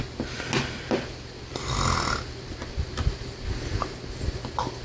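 Small sharp clicks and taps from handling the opened iPhone 6, its tiny screws and the screwdriver, with the two loudest about a second in. A soft rushing sound comes about two seconds in, over a steady low hum.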